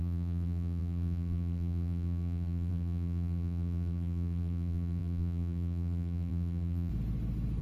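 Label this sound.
car engine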